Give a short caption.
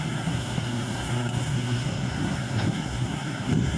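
Kobelco SK200-8 excavator's diesel engine and hydraulics running steadily while it digs, with a dump truck's engine running alongside. There are a few faint knocks.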